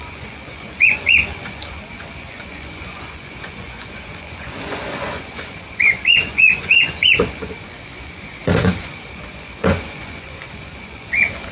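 A duckling peeping in short high calls: two about half a second in, a quick run of five or six a little past the middle, and one more near the end. Two sharp knocks come between the calls and are as loud as the loudest peeps.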